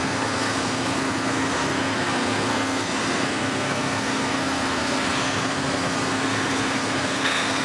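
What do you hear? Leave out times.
Heller CNC four-roll hydraulic plate bending roll running as it rolls a metal plate: a steady hum with one constant tone.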